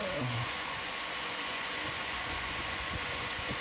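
Steady low hiss and hum of room tone, with the tail end of a voice in the first half second and a few faint low knocks in the second half.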